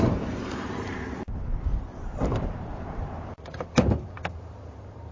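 Clunks and thuds of a pickup truck's doors and hood being worked: several sharp knocks, the loudest about three and a half seconds in, over steady outdoor noise that breaks off abruptly between short clips.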